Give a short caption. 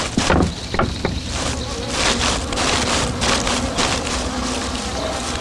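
Wooden outhouse door knocking shut.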